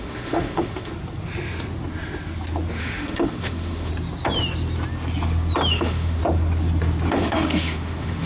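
Scattered plastic clicks and knocks as hands work behind a car's plastic fender liner, fitting the headlight bulb and its rubber moisture cover into the housing. A low steady hum runs underneath from about two to seven seconds in.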